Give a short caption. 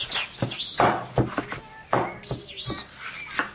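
Kitchen knife chopping on a wooden cutting board.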